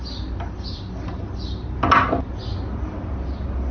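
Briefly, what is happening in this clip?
Restored French adjustable wrench clinking against a steel nut held in a vise.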